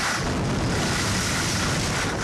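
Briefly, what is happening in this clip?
Wind rushing over the microphone with the steady scrape of skis sliding fast over packed snow on a downhill run, a loud continuous rush that dips briefly a couple of times.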